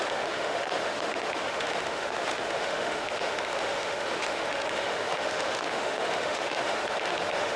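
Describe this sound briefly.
Steady rush of a swollen river pouring over a weir.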